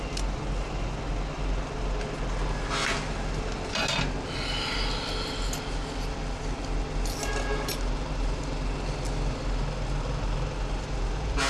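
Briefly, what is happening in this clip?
Small metal hand tools on a phone-repair workbench clicking and knocking now and then as they are handled and set down.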